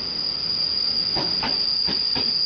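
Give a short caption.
Taiwan Railway EMU900 electric multiple unit braking to a stop at a platform: one steady high-pitched squeal from its brakes and wheels.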